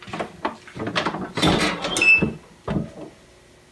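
Manual clamshell heat press being opened at the end of a press: the lever handle is worked and the clamp releases with a loud clunk about one and a half seconds in, followed by a brief high squeak as the upper platen swings up, and a last knock near the end.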